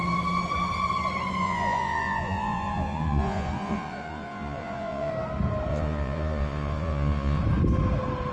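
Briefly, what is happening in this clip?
Fire truck siren wailing as the apparatus pulls away.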